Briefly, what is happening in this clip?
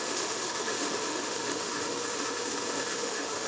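Small motor-driven cutter spindle cutting a clock pinion on a lathe.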